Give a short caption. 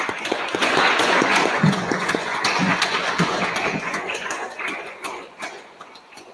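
Applause from a small seated audience and panel, hands clapping in a dense patter.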